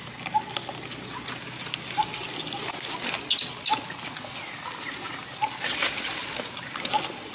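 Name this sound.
monkey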